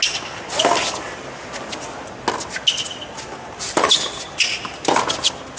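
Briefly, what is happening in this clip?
A long hard-court tennis rally.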